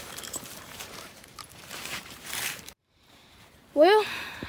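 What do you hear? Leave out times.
Coonhounds being turned loose from their collars and dashing off through dry leaves and patchy snow.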